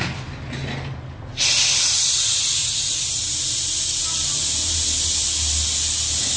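A steady hiss of rushing air starts suddenly about one and a half seconds in and holds evenly, with a faint low hum underneath.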